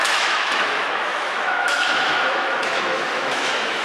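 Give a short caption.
Ice hockey in play: a string of sharp knocks and clacks of sticks and puck on the ice and boards, over steady rink noise of skates and spectators.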